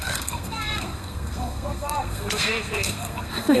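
A person laughing loudly near the end, over faint background voices and short high calls.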